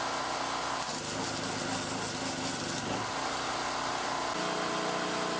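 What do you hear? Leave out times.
Flux-core wire-feed welder arc crackling steadily, a dense frying hiss, while tack-welding steel mounts onto angle iron.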